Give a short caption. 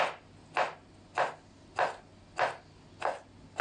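A chef's knife cutting a pickled cucumber on a wooden cutting board, the blade knocking on the wood with each cut. The first cuts are slow and widely spaced.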